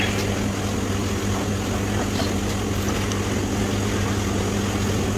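A steady low machine hum with an even hiss beneath it, and a couple of faint light clicks.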